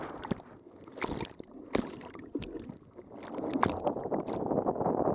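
Water splashing and rushing past a windsurf board under sail, with wind on the microphone. In a quieter stretch there are many sharp splashes and drips, then a steady rush of water starts about three and a half seconds in.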